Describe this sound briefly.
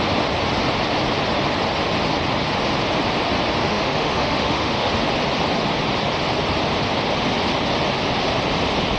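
Whitewater rapids rushing, a steady, unbroken noise of churning water.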